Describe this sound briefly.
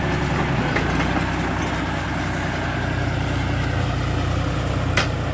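John Deere 5105 tractor's three-cylinder diesel engine running steadily under load as it pulls a mouldboard plough through stony soil, with a few faint sharp clicks.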